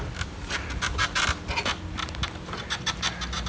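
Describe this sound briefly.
Knocks, clicks and scrapes of work boots on ladder rungs as a man climbs down a ladder leaning against a tree.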